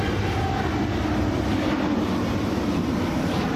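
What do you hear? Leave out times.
Airliner passing low overhead: a loud, steady roar of jet engines with faint whining tones that shift in pitch.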